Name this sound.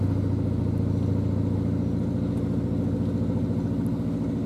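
boat engine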